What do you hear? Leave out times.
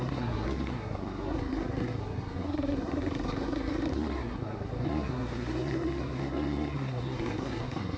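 2019 KTM 500 EXC-F's single-cylinder four-stroke engine running on and off the throttle as the dirt bike is ridden over a rocky trail, its pitch rising and falling constantly.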